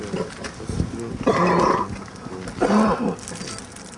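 A man shouting twice in a loud, raised voice, the words unclear, over faint background talk from a crowd.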